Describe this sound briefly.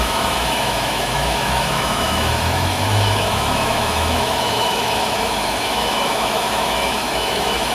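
Handheld hair dryer running steadily on a high setting, blowing air onto a freshly painted tin can.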